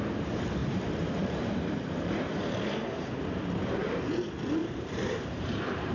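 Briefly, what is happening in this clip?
Several BriSCA F1 stock cars' V8 engines running loudly together.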